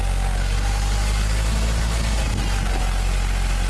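Kubota L5030 compact tractor's diesel engine running steadily under load as the tractor churns through deep mud, its pitch wavering briefly a little past halfway.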